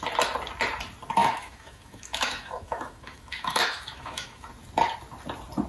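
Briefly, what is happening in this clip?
Shiba Inu crunching dry kibble from a stainless steel bowl.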